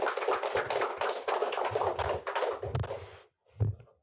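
Small audience applauding in a room, the clapping dense and steady, then cutting off suddenly about three and a half seconds in; a single brief noise follows near the end.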